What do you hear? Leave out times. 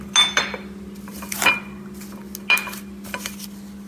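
Ceramic covered dish clinking as its lid is handled: several sharp, ringing clinks.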